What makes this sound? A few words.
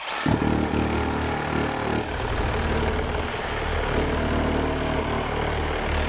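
power tool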